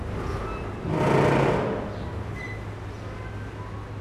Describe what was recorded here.
Ferry pontoon creaking with the waves on the Tagus river. Recorded with Zoom H5 and the standard XYH-5 stereo head (XY 90° configuration).